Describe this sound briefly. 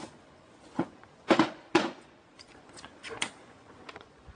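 Tent peg being hammered into the ground.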